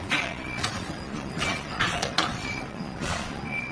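Irregular clicks and scrapes of cylindrical metal battery cells being set by hand into a welding fixture, over a steady low machine hum. A few short, faint, high beeps recur.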